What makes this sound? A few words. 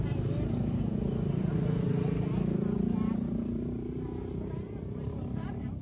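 motorbike traffic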